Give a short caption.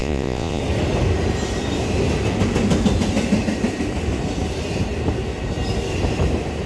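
A train's cars rolling steadily past with a continuous rumble and the clatter of wheels over the rails, and a faint high wheel squeal coming and going.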